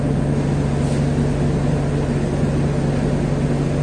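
Steady low hum and hiss of room noise, with a faint, brief squeak of a marker on a whiteboard about a second in.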